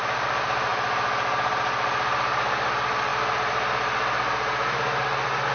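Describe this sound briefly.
2021 Kawasaki Z650's 649 cc parallel-twin engine idling steadily.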